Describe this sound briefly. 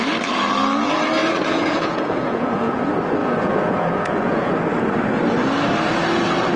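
Drift cars on track, engines revving up and down over and over.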